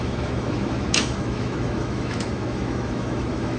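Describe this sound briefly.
Steady low machine hum, with a few scattered sharp clicks and taps of tools and parts as a turbocharger is fitted by hand onto a 6.0 Powerstroke diesel engine.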